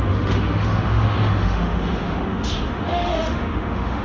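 Steady low outdoor background rumble with a few faint, short high chirps and a brief faint squeak near the end.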